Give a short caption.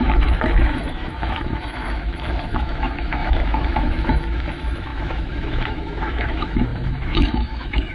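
A mountain bike riding over rough, dry lakebed ground: a steady rushing noise with irregular knocks and rattles as it bumps along, a few sharper clunks standing out.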